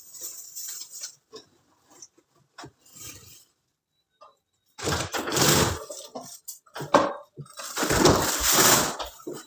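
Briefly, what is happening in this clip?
Kitchen prep handling noises: intermittent scrapes and clatters of utensils and dishes with short quiet gaps.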